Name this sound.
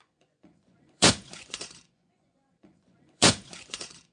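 VHS tape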